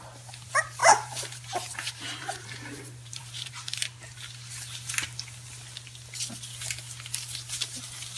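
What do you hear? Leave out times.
Stabyhoun puppies play-fighting, giving short high yips and squeaks.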